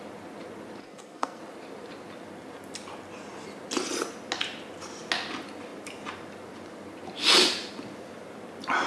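A person eating hot soup: a few light spoon clicks, then several short breathy mouth and nose sounds of slurping and sniffing, the loudest about seven and a half seconds in.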